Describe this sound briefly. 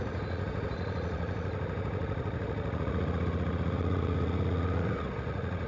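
KTM motorcycle engine running as the bike rides slowly along a gravel lane, its note shifting with the throttle, over a steady haze of tyre and wind noise.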